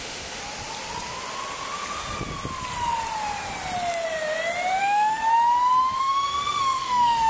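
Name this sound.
siren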